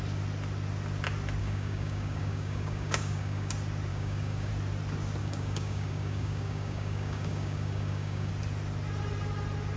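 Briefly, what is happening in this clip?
Steady low machine hum.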